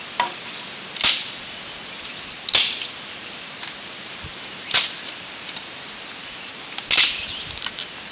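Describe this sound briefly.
Dry sticks being snapped by hand: about nine sharp, loud cracks spread through the stretch, some in quick pairs, over the steady rush of stream water.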